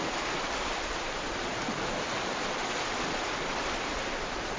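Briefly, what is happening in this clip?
Ocean waves breaking on rocks.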